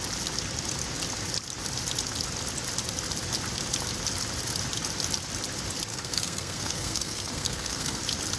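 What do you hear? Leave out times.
Waterfall spray falling on wet rocks and shallow water running over pebbles: a steady, dense hiss of drops and splashing water.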